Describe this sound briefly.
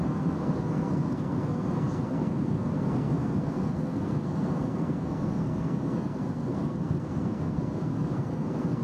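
Steady cabin drone inside an Airbus A321-211 in flight, from its CFM56 engines and the airflow over the fuselage: a deep, even rush with faint steady tones on top.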